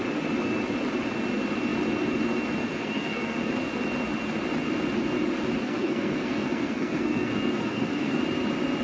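Electric food chopper running steadily, its motor giving a constant high whine while the blade purées boiled raw mango pieces into a smooth paste. It stops near the end.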